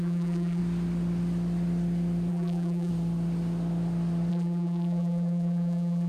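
Hasatsan H 900 Typhoon tractor-mounted blower and its tractor running steadily at working speed, blowing fallen leaves: a loud, even hum with a few fainter higher tones over a rush of air.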